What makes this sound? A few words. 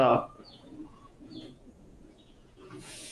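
hiss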